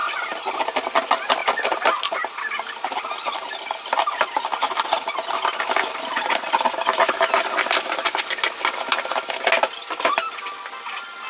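Scissors cutting through a corrugated cardboard box: a dense run of snips and crunching cardboard, with the loudest snap about nine and a half seconds in.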